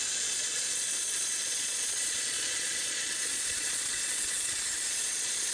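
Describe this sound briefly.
Small electric motor and computer cooling fan of a homemade Peltier thermoelectric generator running, a steady high whir with a wavering whine.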